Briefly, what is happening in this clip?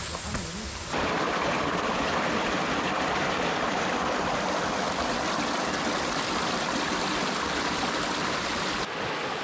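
Rushing water of a jungle stream or river, a steady wash of noise whose level jumps abruptly a few times.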